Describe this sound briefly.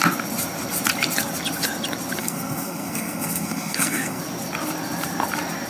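Light clicks and taps of a small screwdriver and fingers against the plastic belt mount of a holster while its little screws are worked loose.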